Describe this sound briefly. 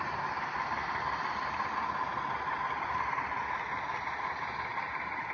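Model passenger train running on the track, with a steady whirring rumble from its wheels and motor.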